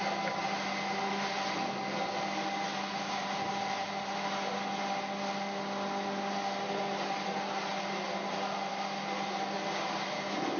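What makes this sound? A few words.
machine hum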